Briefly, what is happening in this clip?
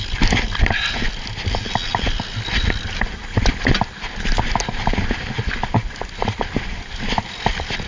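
Giant Trance Advance full-suspension mountain bike ridden fast down a dirt singletrack: tyres rolling over the trail, with irregular knocks and clatter as it hits roots and bumps.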